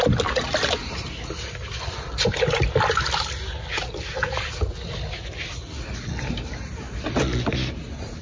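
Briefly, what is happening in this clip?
Water sloshing and splashing in a plastic tub as a dog's wet, soapy coat is scrubbed with a rubber grooming brush, in irregular bursts of rubbing and splashing.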